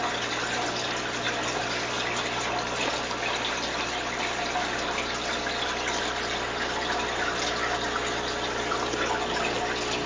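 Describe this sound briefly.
Aquarium water trickling and splashing steadily, with a faint steady hum underneath.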